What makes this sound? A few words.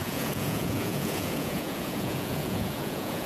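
ocean waves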